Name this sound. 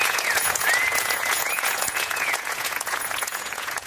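audience applause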